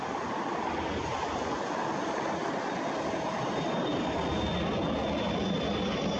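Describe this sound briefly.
Boeing 787-9's twin turbofan engines running at low power as the airliner rolls along the runway after landing.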